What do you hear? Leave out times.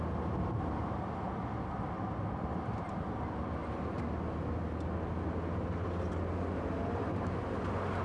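Car driving along a road at a steady pace: a low engine drone under tyre and road noise.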